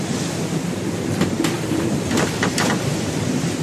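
Ocean waves and wind, a steady rushing noise, with a few brief sharp sounds in the middle.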